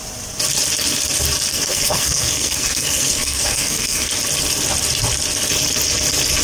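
Ground pork sisig frying and sizzling on hot metal, starting abruptly about half a second in and running as a steady hiss with light crackles.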